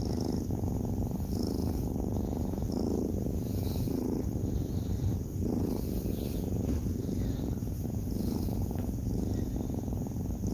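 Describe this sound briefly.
Sphynx cat purring steadily.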